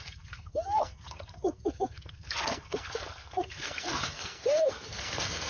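Hand splashing and sloshing through muddy water in a small hole, with the noise thickening about halfway through. A few short vocal sounds stand out over it.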